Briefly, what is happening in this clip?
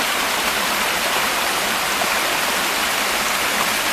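Small forest creek running, a steady, unchanging sound of flowing water.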